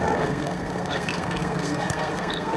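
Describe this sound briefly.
Children calling out on a football pitch, mostly faint.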